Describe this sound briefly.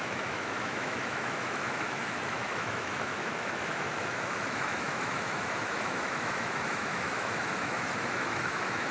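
Stream water rushing and cascading over rocks and boulders, a steady, unbroken rush.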